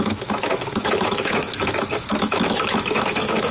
Sound effects > Objects / House appliances
This is oddly soothing.